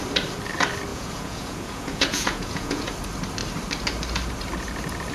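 Whiteboard being wiped clean: faint rubbing with scattered light ticks and a couple of brief squeaks.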